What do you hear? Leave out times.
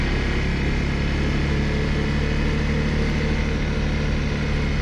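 Honda CRF250L single-cylinder dual-sport motorcycle engine running while ridden on the road, its pitch rising and falling with throttle and gear changes, under a steady rush of riding wind.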